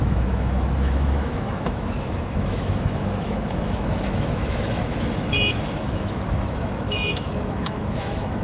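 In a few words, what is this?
traffic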